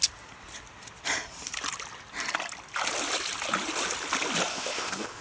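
Legs splashing through shallow river water as a person wades in, starting about two and a half seconds in and going on steadily.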